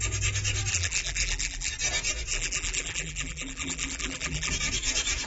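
Hand file rasping over a vulcanite pipe stem in quick, even strokes.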